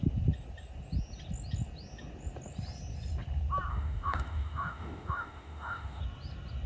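A putter strikes a golf ball once: a single sharp click about halfway through. Birds call around it: high chirps in the first half, then a run of five short calls in quick succession either side of the putt.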